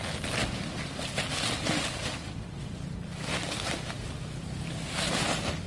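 Footsteps and rustling in dry leaf litter and grass, coming in several short crackling bursts about a second or so apart, over a faint steady low hum.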